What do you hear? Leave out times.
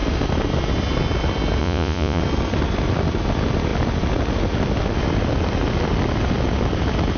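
125cc two-stroke shifter kart engine running hard at race speed, heard from an onboard camera and mixed with heavy wind rush.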